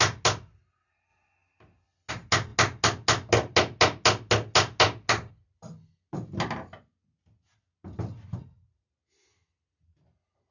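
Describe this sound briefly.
Ball-peen hammer peening rivets over their washers on the inside of a wooden dory's lapstrake planking.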